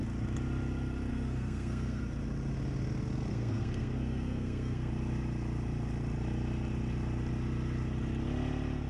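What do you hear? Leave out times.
Off-road vehicle engine running steadily while driving the trail.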